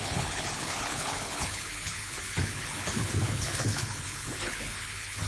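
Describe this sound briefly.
Packaging machinery running.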